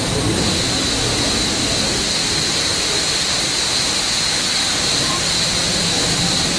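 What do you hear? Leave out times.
A waterfall pouring into a pool: a constant, even rush of water, with a steady high-pitched tone running over it.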